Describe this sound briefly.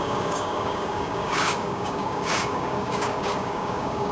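Electric tram's traction drive whining, heard from inside the car: the whine falls in pitch as the tram slows to a stop.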